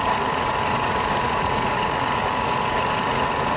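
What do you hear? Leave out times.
A small machine running with a steady mechanical clatter and a constant high whine.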